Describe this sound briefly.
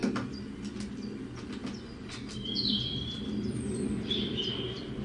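Small birds chirping in short bursts, several times, over a low steady background hum, with a few light sharp taps.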